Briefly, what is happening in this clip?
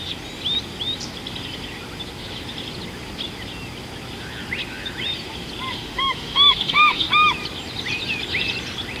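Several wild birds chirping and calling over steady background noise.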